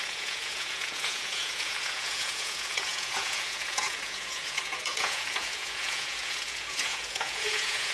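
Cauliflower Manchurian sizzling in a stainless-steel kadai while a metal spatula stirs and scrapes through it, with scattered clicks of the spatula against the pan and a few sharper ones about four and a half seconds in.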